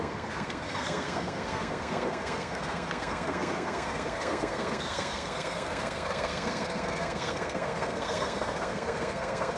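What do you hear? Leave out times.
Baldwin diesel switcher locomotive running steadily as it moves along the track. Its wheels clatter over the rails.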